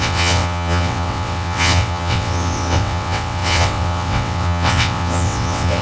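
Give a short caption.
A small carving knife cutting and trimming thin pieces of watermelon rind on a wooden cutting board.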